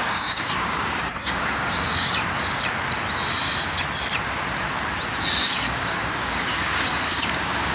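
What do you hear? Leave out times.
Birds chirping.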